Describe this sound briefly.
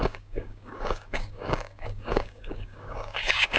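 Refrozen white ice being bitten and chewed.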